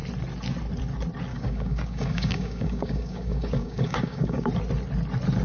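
Wind buffeting the microphone of a bike-mounted camera as a mountain bike rolls down a dirt trail, a continuous low rumble, with scattered clicks and rattles from the tyres, chain and frame over bumps.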